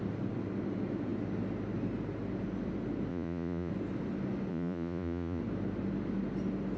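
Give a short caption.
3000 class diesel railcar coming to a stop at a platform.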